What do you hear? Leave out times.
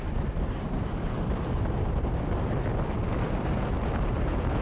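Loud, steady wind noise buffeting the microphone of a camera moving fast downhill, over the rolling rumble of wheels on asphalt.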